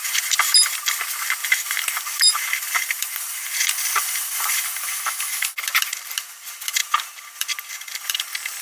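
Felt-tip pens marking paper: faint scratching strokes and scattered small taps of the pen tips.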